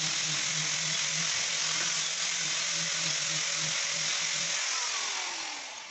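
Electric sander running steadily against a wooden table top with a hiss and a low hum. About five seconds in it is switched off and winds down, its pitch falling as it fades.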